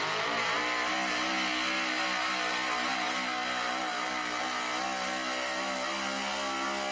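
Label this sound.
truck engine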